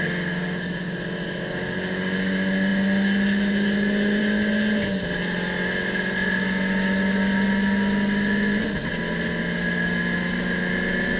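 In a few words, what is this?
race car engine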